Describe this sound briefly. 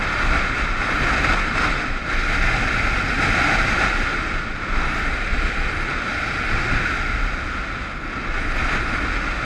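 Skis sliding and scraping over groomed snow, mixed with wind rushing over the camera microphone at speed.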